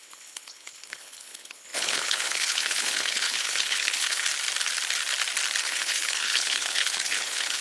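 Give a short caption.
Wood fire crackling with sharp irregular pops.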